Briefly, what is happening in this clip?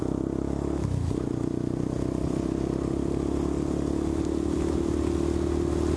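Yamaha Fazer 250's single-cylinder engine pulling the bike up to speed.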